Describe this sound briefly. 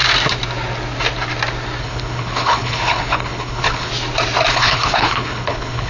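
Hard plastic parts of a Revell space shuttle orbiter kit clicking and knocking as the freshly glued payload bay is worked loose.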